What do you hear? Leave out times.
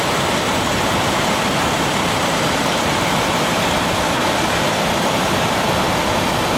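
Steady, unchanging rush of vehicle noise, an even rumble and hiss with no breaks or changes.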